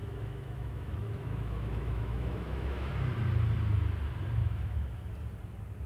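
Low steady background rumble that swells about halfway through. A kitten starts a single meow right at the end.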